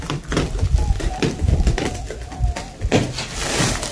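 Clear plastic stretch wrap crinkling and crackling as it is pulled off a plastic kayak, with a longer, louder rustle about three seconds in.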